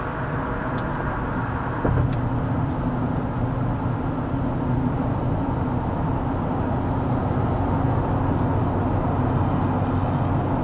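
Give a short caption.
Steady road and engine drone heard inside a car driving on a highway, picked up by the dashcam's microphone.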